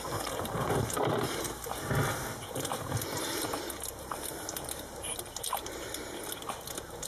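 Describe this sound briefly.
Shih Tzu puppies about three and a half weeks old licking and nibbling at each other's faces: soft wet licking and smacking with many small clicks.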